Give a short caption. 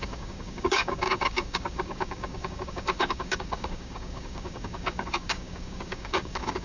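Irregular clicks, taps and scratching as the plastic housing of an Airfree Onix 3000 air purifier is handled and taken apart, with a few sharper clicks among them.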